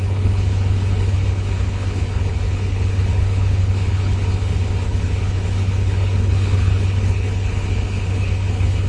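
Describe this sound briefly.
Steady low machinery rumble and hum, even and unchanging throughout, strongest in a deep hum.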